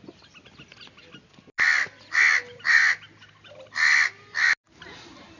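A chicken calling loudly five times in short calls, a group of three about one and a half seconds in and then two more, which stop abruptly.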